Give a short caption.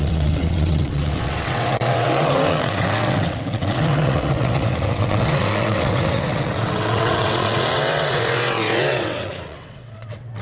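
Mud-bog pickup trucks' engines revving hard as they drive through a mud pit, the pitch rising and falling with the throttle.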